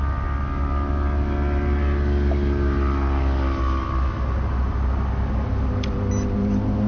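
Low, steady engine drone whose pitch sags slowly and then climbs again near the end, with a couple of sharp clicks about five and a half seconds in.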